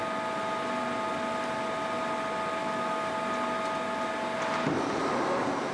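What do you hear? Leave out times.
Large CNC portal milling machine running under power: a steady mechanical hum with several steady whines.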